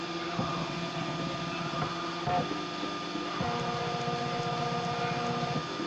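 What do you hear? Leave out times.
Stepper motors of a homemade 3D printer whining as the print head moves during a print, in steady tones that jump to a new pitch with each change of move. A few short clicks come between moves, over a constant high-pitched tone.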